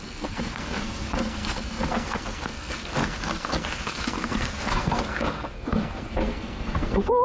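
Mountain bike rolling fast down a wet dirt trail: tyres on mud and roots with a steady rush, the chain and frame rattling and knocking over the bumps in a continuous clatter. A short pitched sound cuts in near the end.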